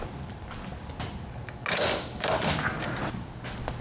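A few short, sharp clicks and rustles over a quiet room. The loudest comes about two seconds in, two more follow about half a second later, and a last one comes near the end.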